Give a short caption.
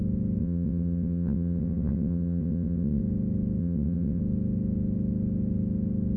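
Old bus engine idling steadily, heard from the driver's seat, a constant low hum while its engine-driven air compressor builds tank pressure.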